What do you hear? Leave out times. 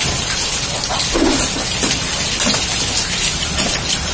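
Domestic pigeons cooing, with sharp wing flaps as the birds are handled and flutter off a bamboo cage.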